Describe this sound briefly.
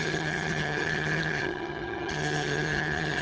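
Wood lathe spinning a beech table leg while a turning tool cuts into it: a harsh scraping of steel on wood over the lathe motor's steady hum.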